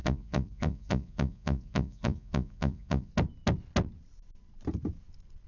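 A rapid, even series of sharp knocks, about three or four a second, that stops about four seconds in, followed a second later by one or two more knocks.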